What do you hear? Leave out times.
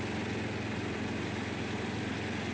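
John Deere lawn tractor's engine running steadily under the rider.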